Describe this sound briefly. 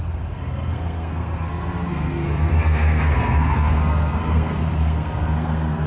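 2003 Chevrolet Silverado pickup engine idling with a steady low note.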